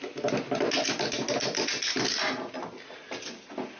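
Old steel bar clamp clicking and rattling rapidly as it is fitted and set down on a wooden shelf board, busiest in the first two and a half seconds, then a few lighter knocks.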